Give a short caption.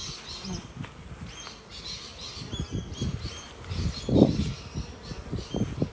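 Honeybees buzzing around an open hive while small birds chirp in the trees, with several sharp knocks from hive gear being handled.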